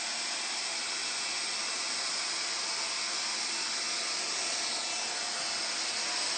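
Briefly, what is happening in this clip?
Stick vacuum cleaner running steadily on carpet.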